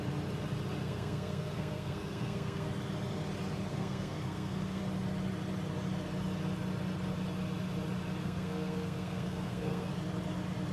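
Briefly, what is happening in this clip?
Tractor engine and pull-type forage harvester running steadily under load, chopping standing corn and blowing it into the wagon: a constant loud drone with an even mechanical rush.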